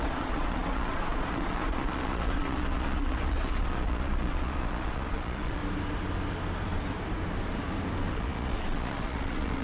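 Wind rumbling on the microphone: a loud, steady low rumble that swells and eases, with a faint steady hum over the first few seconds.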